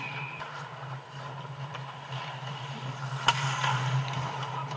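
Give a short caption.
Ice hockey play close to the goal: skates scraping the ice and sticks working the puck.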